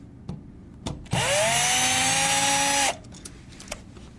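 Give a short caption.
Cordless drill/driver backing the mounting screws out of a wall outlet.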